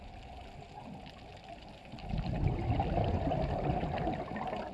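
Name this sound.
scuba bubbles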